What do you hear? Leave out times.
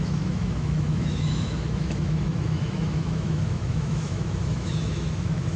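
Steady low hum of a motor vehicle engine running.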